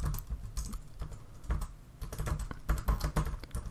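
Typing on a computer keyboard: a run of key clicks, with a brief pause about halfway through.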